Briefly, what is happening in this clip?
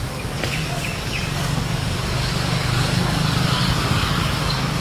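Outdoor background.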